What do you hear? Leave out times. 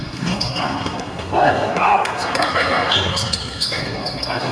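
Basketball game sounds in a large gym: a ball bouncing on the hardwood floor with players' voices and shouts carrying around the hall throughout.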